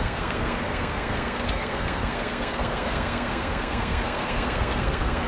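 Steady outdoor background noise: an even rushing hiss with a faint low hum under it and a few faint, short, high ticks.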